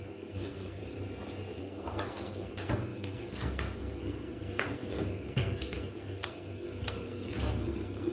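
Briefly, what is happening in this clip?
Light splashing and sloshing of water in a plastic dipper as a baby monkey is washed in it, with scattered small taps and clicks.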